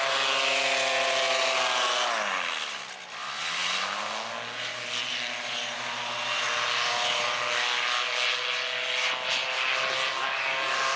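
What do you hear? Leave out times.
Paramotor engine and propeller running at high power, a steady buzzing drone.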